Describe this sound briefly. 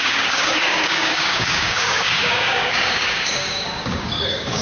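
Basketball game in a gym: a basketball bouncing on the hardwood floor, with spectators shouting and cheering.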